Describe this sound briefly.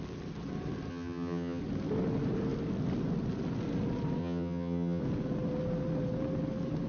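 Jet trainer's turbojet engine running up.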